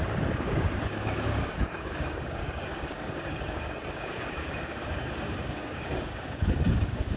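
A heavy road vehicle running steadily, with a faint high whine. From about six and a half seconds in, gusts of wind buffet the microphone.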